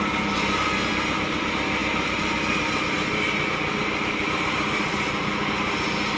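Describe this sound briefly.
Band sawmill running steadily while it cuts a block of acacia wood: a continuous machine drone with the hiss of the blade in the wood.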